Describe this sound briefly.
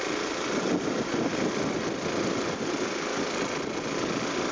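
Small 9.9 hp outboard motor idling steadily.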